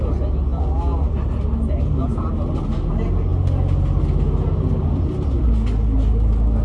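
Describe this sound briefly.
Alexander Dennis Enviro500 MMC double-decker bus's Cummins ISL 8.9-litre diesel engine running as the bus drives, heard from inside the cabin: a deep rumble that swells louder and eases back several times.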